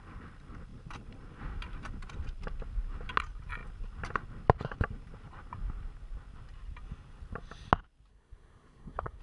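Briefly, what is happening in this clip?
Scattered scrapes, crunches and knocks of a mountaineer's ice axe on granite and snow as the climber moves up.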